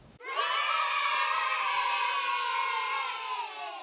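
A crowd of children cheering and shouting together. It starts about half a second in and fades out near the end.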